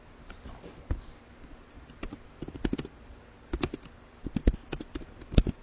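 Keys being typed on a computer keyboard close to the microphone: irregular clicks in short bursts, with two heavier knocks in the second half.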